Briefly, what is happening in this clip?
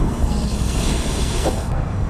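Motorcycle running at low speed, with heavy low rumble on the bike-mounted camera's microphone.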